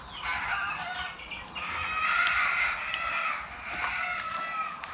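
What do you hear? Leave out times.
Chickens clucking in a series of short calls.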